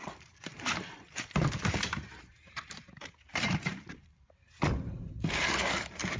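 A run of irregular knocks, clunks and scraping among wooden boards and concrete blocks being handled, with two heavier thuds and a longer scraping rustle near the end.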